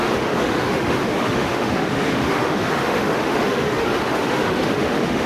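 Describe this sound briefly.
Steady road and wind noise from a vehicle driving on a highway, a little louder as it picks up speed.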